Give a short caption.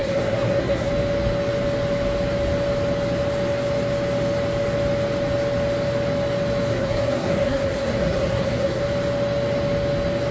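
A vacuum motor runs steadily, a constant whining drone over a hiss. A fainter rubbing scratch from hand-sanding body filler comes and goes over it.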